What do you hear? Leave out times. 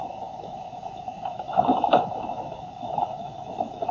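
Underwater sound picked up by a submerged camera: a steady muffled hum with scattered, irregular clicks and knocks.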